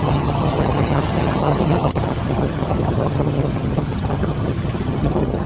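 Heavy off-road truck engine running as it ploughs through deep muddy floodwater, with water sloshing and strong wind buffeting the microphone. A brief dropout about one and a half seconds in.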